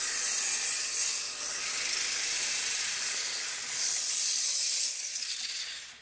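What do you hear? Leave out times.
Sandpaper held by hand against a segmented wooden disc spinning on a wood lathe.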